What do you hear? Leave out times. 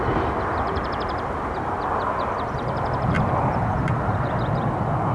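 Outdoor ambience by the track.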